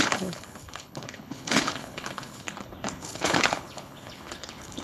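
A homemade spray bottle made from a plastic hand-wash bottle being squeezed in four short hissing squirts, about one and a half seconds apart, with crackling of the plastic in between.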